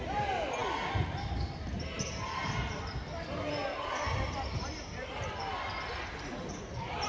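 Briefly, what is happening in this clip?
A basketball game in a school gym: a ball being dribbled on the hardwood floor, with frequent short sneaker squeaks and constant spectator chatter.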